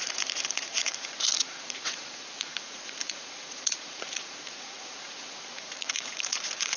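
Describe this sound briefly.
Thin plastic window-tint film being crinkled and smoothed by hand: irregular bursts of crackling and rustling with short quiet gaps between them.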